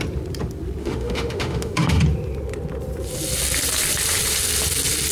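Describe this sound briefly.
A few sharp knocks and one louder thump.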